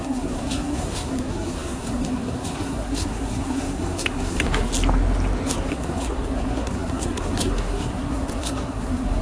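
Tabby cat licking Churu paste treat from a squeeze tube: soft, irregular wet clicks and smacks of the tongue and mouth, several a second.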